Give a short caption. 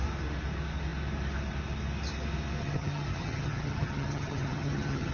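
Low, steady rumble of a moving Okinawa Urban Monorail (Yui Rail) car heard from inside the cabin.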